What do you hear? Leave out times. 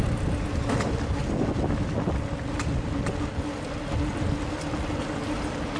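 A bicycle being ridden: a steady hum over a low wind rumble on the microphone.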